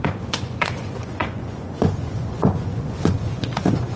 wülfrath, hammerstein, zeittunnel, eingang - wülfrath, hammerstein, zeittunnel, vor eingang
frühjahr 07 morgens - steinhaufen und bearbeitung von steinen am "zeittunel"
project: :resonanzen - neandereland soundmap nrw - sound in public spaces - in & outdoor nearfield recordings
June 2008